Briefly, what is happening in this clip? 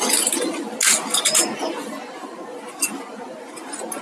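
Soft rustling and scattered clicks of plastic fish wire being braided by hand and pulled tight.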